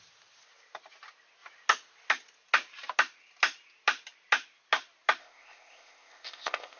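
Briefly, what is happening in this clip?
Sickle knife chopping green bamboo.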